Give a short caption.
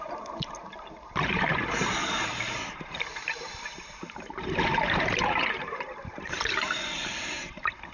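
Scuba diver breathing through a regulator underwater.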